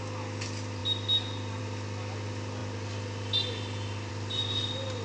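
Excavator engine running steadily at a low hum, with a few short high-pitched tones at about one second, a second and a half later, and a longer one near the end.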